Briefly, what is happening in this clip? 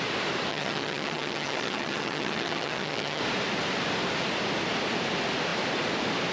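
The Radovna river rushing through its narrow gorge: a steady, even roar of fast water.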